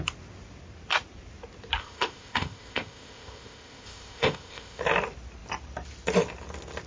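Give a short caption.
Irregular sharp metallic clicks and clacks, with a few short scrapes, from handling and taking apart the steel pan (drum) magazine of an American 180 .22 submachine gun on a wooden table.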